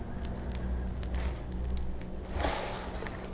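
Silicone spatula spreading and smoothing thick mashed potatoes in a metal baking pan: soft squishing and scraping, with two louder strokes around the middle.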